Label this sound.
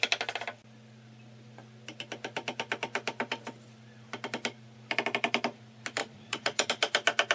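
mallet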